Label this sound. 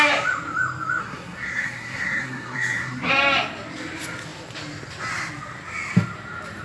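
animal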